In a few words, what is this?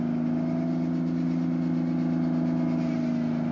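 sawmill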